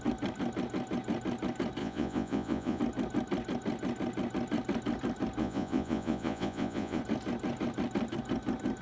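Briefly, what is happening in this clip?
Brother home embroidery machine stitching out a design: a steady, unbroken run of rapid needle strokes over a constant motor tone.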